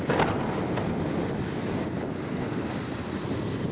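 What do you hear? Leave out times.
Wind buffeting the microphone of a phone filmed from a moving motorcycle: a loud, steady low rumble with road noise.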